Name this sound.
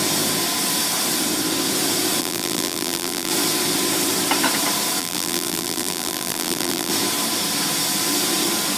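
excavator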